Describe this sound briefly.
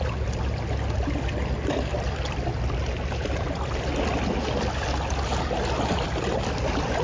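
Small sea waves lapping and trickling among shoreline rocks, with occasional short clicks.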